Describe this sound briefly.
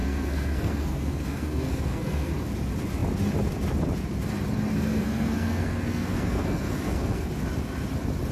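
M3A1 half-track's White six-cylinder gasoline engine and drivetrain running as the vehicle is driven.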